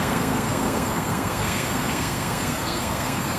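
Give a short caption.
Outdoor tree-canopy ambience.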